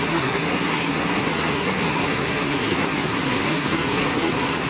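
Laverda 3650 combine harvester running steadily at close range while unloading rice grain through its auger: a loud, even machine noise with a steady low hum.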